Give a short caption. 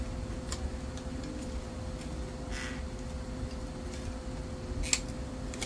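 Scattered plastic clicks and taps as the main motor and gear bracket of a Brother DCP-1615NW laser printer is handled and turned over, over a steady low hum.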